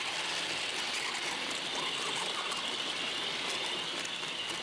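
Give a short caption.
OO gauge model diesel locomotive with a DCC sound decoder running with its train, giving a steady diesel engine sound together with wheel and rail noise.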